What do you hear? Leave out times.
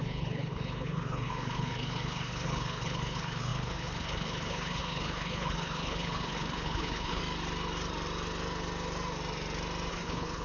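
Walk-behind power tiller's small engine running steadily under load, its rotary tines churning through soil. It makes a constant drone with a steady whine.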